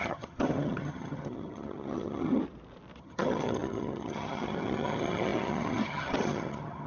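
Aggressive inline skates rolling on rough asphalt, with several sharp clacks of skates striking concrete curbs and ground on grinds and landings: two near the start, one midway and two near the end.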